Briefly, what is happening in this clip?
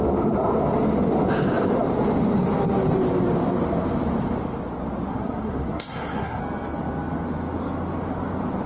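Hong Kong MTR Light Rail cars: one stands humming at the platform while another runs in on the next track, steel wheels squealing at moments as it rolls and stops.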